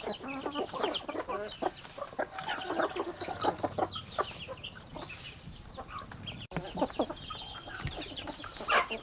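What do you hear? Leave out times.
A flock of chickens clucking and calling as they feed, with a few sharp taps among the calls.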